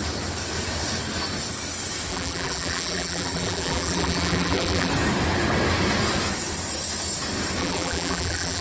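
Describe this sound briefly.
Coal hopper cars rolling past on curved track, their wheels squealing with a steady high screech from the flanges grinding on the curve, over a running rumble and rail clicks.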